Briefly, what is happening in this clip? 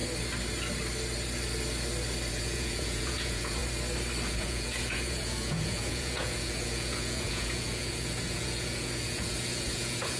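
Scattered clinks and knocks of dishes and utensils being handled at a kitchen sink, over a steady low hum and hiss.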